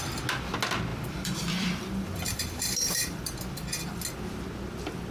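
Bowls clinking and knocking as cooked noodles are portioned into them by hand from a plastic colander: scattered sharp clinks, busiest around the middle, over a steady low hum.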